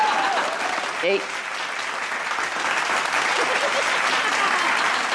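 Studio audience applauding, the clapping easing off slowly. A man gives a short shout of "Hey!" about one and a half seconds in.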